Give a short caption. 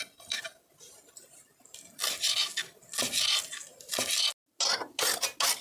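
Small kitchen knife slicing and chopping a tomato on a wooden cutting board, in short bursts of cutting strokes with pauses between.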